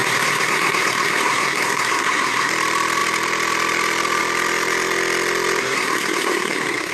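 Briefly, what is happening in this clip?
Paper-built V-twin air engine running fast on air from ten balloons.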